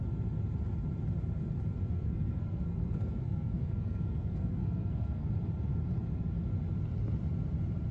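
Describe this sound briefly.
Steady cabin roar of a Boeing 777's engines and rushing airflow heard from a window seat during descent on approach with flaps extended, deep and even, with a thin steady whine above it.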